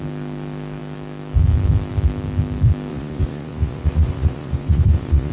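A steady low electrical hum. From about one and a half seconds in it is joined by faint, irregular low knocks and bumps from writing on the smartboard with a stylus.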